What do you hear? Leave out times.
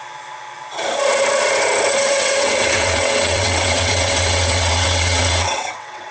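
Sieg SX2P mini mill drilling out a hole in a crank blank with a twist drill, the 23/64 in opening-up drill after a 6 mm stub drill pilot.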